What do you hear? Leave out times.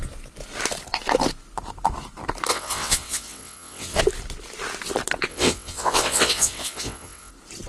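A large fluffy white Nivea-cream slime being squeezed, stretched and folded by hand, giving irregular sharp crackling clicks and pops.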